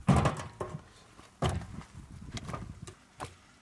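A series of irregular knocks, like chopping on wood: a loud one about a third of a second in, then about five more, roughly a second apart.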